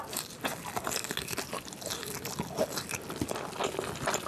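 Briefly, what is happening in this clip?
Close-miked eating sounds: biting meat off grilled, glazed pork back ribs and chewing it, a dense run of crisp, irregular crunches and clicks.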